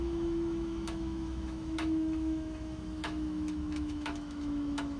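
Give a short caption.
Level crossing barrier mechanism's motor humming steadily as the barrier booms rise, its pitch sagging slightly.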